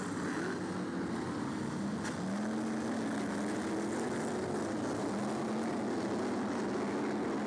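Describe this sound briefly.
A pack of BriSCA F1 stock cars racing, several V8 engines running together, their pitch rising and falling as the cars lift off and accelerate.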